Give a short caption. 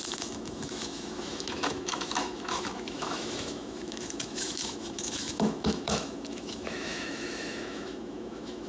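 Thin plastic card sleeve and hard plastic card holder crinkling and rustling as a baseball relic card is slid into them.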